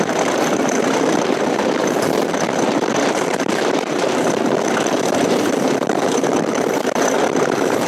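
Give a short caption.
English Electric Class 37 diesel locomotive D6700 working under power, heard from the coach just behind it: a steady engine note with a thin high whistle, typical of a Class 37's turbocharger, that slowly drops in pitch.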